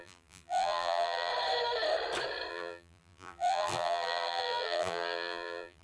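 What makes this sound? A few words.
sound clip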